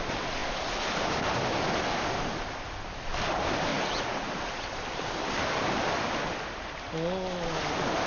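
Sea surf washing onto the shore, the noise swelling and fading in waves, with wind on the microphone. A short hum of a man's voice about seven seconds in.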